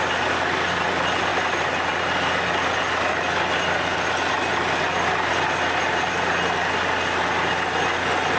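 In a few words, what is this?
drilling rig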